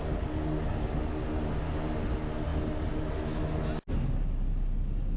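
Small propeller plane's engine running, heard from inside the cabin, a steady drone with an even hum. About four seconds in the sound breaks off for an instant and comes back as a deeper, heavier rumble.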